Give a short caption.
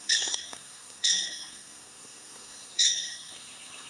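Prairie dogs calling with sharp, high-pitched chirping barks.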